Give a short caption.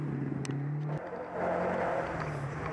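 Rally car engines on a gravel special stage, revving hard and dropping back between gear changes as the cars go by. The sound swells and fades several times, with a few short sharp clicks.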